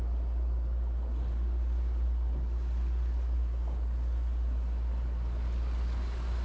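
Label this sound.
motorboat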